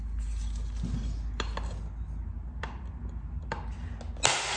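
Edge of a heat-treated chert knife preform being abraded with a hand abrader, a light scratching with a few small clicks. About four and a half seconds in, one sharp percussion strike on the platform knocks a flake off.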